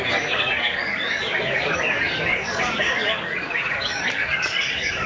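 A dense chorus of many caged white-rumped shamas (murai batu) singing at once, a continuous tangle of quick overlapping notes.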